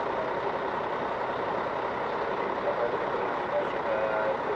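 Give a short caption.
Steady running noise of a fire engine parked close by.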